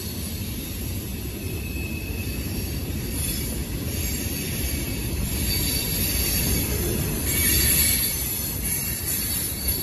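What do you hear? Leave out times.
Freight cars of a mixed-freight (manifest) train rolling past.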